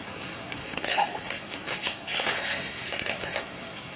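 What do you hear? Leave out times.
Metal parts of a lightsaber hilt clicking and scraping against each other as it is handled and its inner chassis is slid out of the outer tube.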